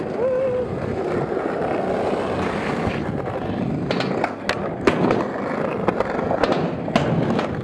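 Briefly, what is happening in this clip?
Skateboard's urethane wheels rolling on concrete, broken by many sharp pops and clacks of the board against the ground as tricks are popped and landed, with the board scraping along a ledge during a grind.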